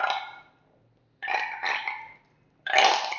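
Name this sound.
balloon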